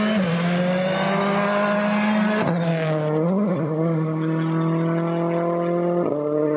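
Rally car engine at high revs, accelerating hard. The pitch climbs steadily, then drops and wavers at a gear change near the middle and holds high, with another sharp shift about six seconds in.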